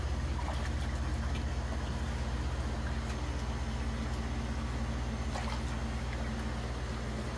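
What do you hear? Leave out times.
Steady low mechanical hum from the aquaponic system's equipment, with water churning in a trout tank as the circulating water flows in.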